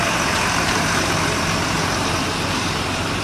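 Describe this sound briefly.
Heavy lorry towing a fairground trailer drives slowly past at close range: a steady low diesel engine note under road and tyre noise, easing off gradually as it goes by.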